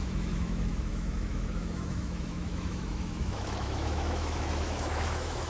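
1994 Toyota Land Cruiser Prado's diesel engine running steadily as it rolls into a muddy puddle. About three seconds in, the tyres start churning and splashing through the muddy water, over a low engine drone.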